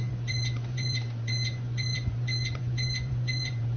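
2012 Suzuki SX4's dashboard warning chime beeping steadily about twice a second, with the ignition switched on and the engine not yet started.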